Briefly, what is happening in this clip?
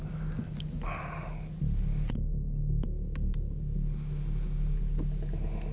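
A steady low hum with several sharp clicks and two short rustling, breathy bursts. The clicks and rustles are a handheld night-vision camera being handled close to its microphone.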